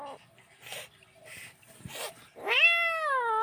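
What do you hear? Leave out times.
Frightened wild black-and-white kitten yowling defensively as a hand touches it.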